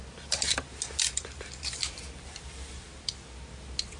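A quick cluster of sharp clicks and taps from about half a second to a second and a quarter in, one more near two seconds, then a few faint ticks, over a low steady hum: small hard objects being handled close to the microphone.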